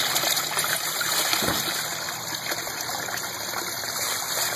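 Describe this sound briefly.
Steady trickling of water in a small garden pond, with a couple of brief clicks.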